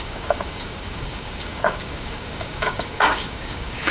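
Kitchen knife slicing an onion on a wooden cutting board: a few sharp taps of the blade hitting the board, irregularly spaced.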